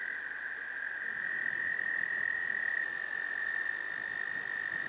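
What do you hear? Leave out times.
Breeding chorus of American toads: many males giving long, steady high-pitched trills at slightly different pitches, overlapping so the sound never breaks.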